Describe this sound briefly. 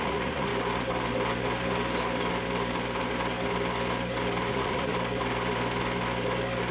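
A motor running steadily with a constant-pitched mechanical hum.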